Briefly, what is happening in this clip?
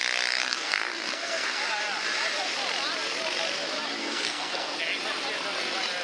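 Several racing quad (ATV) engines revving, their pitch repeatedly rising and falling as the quads accelerate through the bends, with several engines overlapping.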